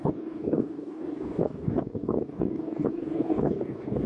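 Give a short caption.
Steady droning hum from the guangan, the humming bow fitted across the top of a large Balinese bebean kite flying overhead, its pitch wavering slowly as the wind changes. Gusts of wind buffet the microphone throughout.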